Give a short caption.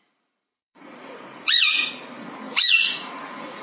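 Rose-ringed parakeets calling.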